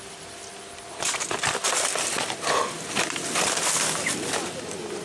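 Irregular rustling and crackling clicks that start about half a second in and die away near the end, from the landed tilapia being handled at the water's edge among water plants.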